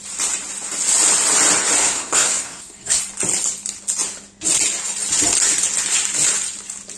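Plastic crinkling and rustling in irregular bursts: small plastic sachets of diamond-painting drills being stuffed into a crammed 3-litre plastic bag.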